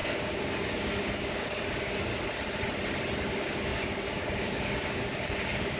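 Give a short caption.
Shop fans running as a steady drone.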